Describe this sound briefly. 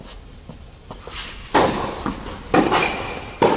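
A tennis ball bounced repeatedly on an indoor court before a serve.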